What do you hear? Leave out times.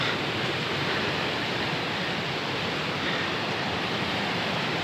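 Muddy flash-flood water rushing steadily over boulders and landslide debris.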